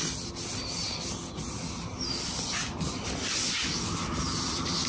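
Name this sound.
hand rubbing wood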